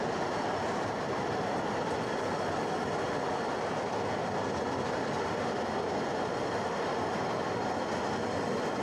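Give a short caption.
Container wagons of a freight train rolling past close by: a steady rumble of wheels on rail with a faint high ringing of the wheels.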